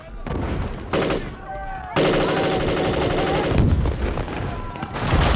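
Several go-kart engines running together, their revs rising and falling with a rapid buzzing, rattling firing. The sound changes abruptly a few times.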